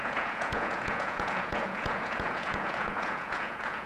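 Audience applausing in a dense patter of clapping. Over it, one pair of hands claps loudly close to the microphone, about three claps a second, and stops about three seconds in.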